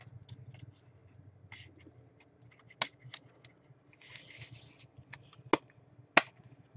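Hard clear plastic card holder being handled: faint scattered taps, then a few sharp plastic clicks, two about two and a half seconds in and two more near the end, with a short rustle in between.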